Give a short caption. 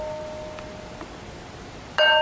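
A long, heavy stone struck and ringing like a bell.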